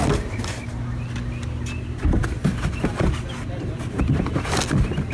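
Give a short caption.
Irregular knocks, clicks and rustles of a minivan's floor carpet and trim being pulled up by hand, over a steady low hum.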